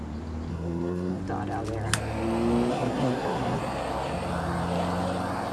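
A distant motor drone whose pitch slowly shifts, as of something passing. A sharp click about one and a half seconds in, and a hiss joins from about halfway.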